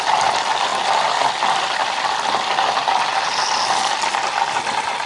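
Hot oil sizzling and bubbling steadily in a saucepan as wontons deep-fry and a batch is lifted out on a wire frying spoon.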